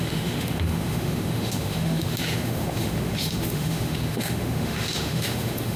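Lemon halves squeezed by hand over a jug of juice: faint wet squishes and small drips, a handful of short sharp ones scattered through, over a low steady hum.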